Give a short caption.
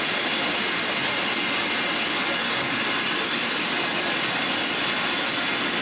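Steam locomotive of the Soviet Э class standing and hissing steadily as steam escapes, an even, unbroken hiss that holds at the same level throughout.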